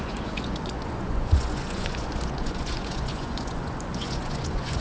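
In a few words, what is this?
room noise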